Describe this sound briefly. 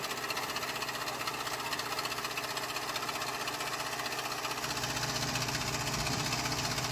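JCB backhoe loader's diesel engine running steadily while the backhoe works.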